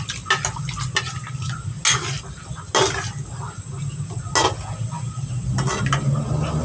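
Metal spatula stirring chicken curry in thick coconut milk in a frying pan, scraping and knocking against the pan with several sharp clinks about a second apart, over a steady low hum.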